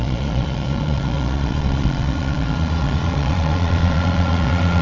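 John Deere compact tractor's diesel engine running steadily as it drives along towing a heavy log, with a faint thin whine above the engine note.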